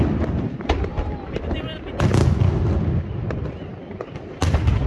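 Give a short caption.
Fireworks display: aerial shells bursting in a continuous series of sharp bangs.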